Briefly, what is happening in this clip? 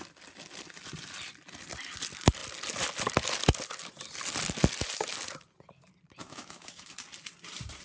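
Crinkly plastic wrapper being handled and torn open by hand.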